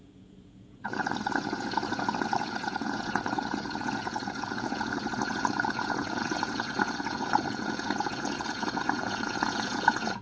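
Water bubbling and churning inside a fumed glass dab rig as air is pulled through it in a water test, a dense rush of small bubble pops. It starts suddenly about a second in and cuts off about a second before the end.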